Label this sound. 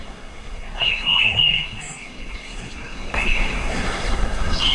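turkey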